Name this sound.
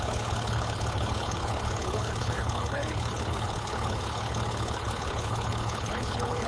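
diesel engine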